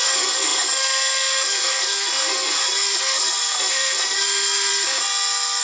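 LPKF ProtoMat 91S PCB milling machine cutting copper: its spindle, running at 30,000 RPM with a 0.5 mm carbide two-flute bit, gives a steady high whine, under which the axis drives hum in short tones that change pitch every fraction of a second as the head steps from one cut to the next.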